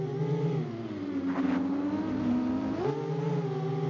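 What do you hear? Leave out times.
Quadcopter's four T-Motor 2206 2000kv brushless motors spinning 6-inch bi-blade props, heard from on board: a buzzing whine whose pitch keeps rising and falling with the throttle.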